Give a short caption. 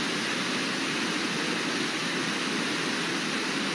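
Water pouring over Brooks Falls, a low, wide river waterfall: a steady, even rush of white water that does not change.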